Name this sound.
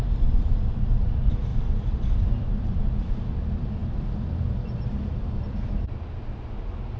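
vehicle engine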